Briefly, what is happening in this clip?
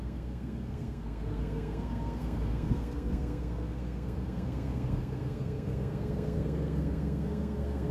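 Mercedes-Benz Citaro O530G articulated bus with ZF Ecomat automatic gearbox under way, heard from inside the passenger cabin: a steady engine and road drone whose pitch rises and falls a few times as the bus drives on.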